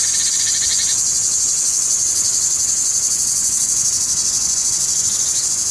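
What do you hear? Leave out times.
Crickets chirring steadily in a continuous high-pitched trill.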